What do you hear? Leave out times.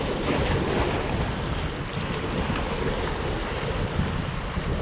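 Sea waves surging and washing against breakwater boulders, with wind buffeting the microphone.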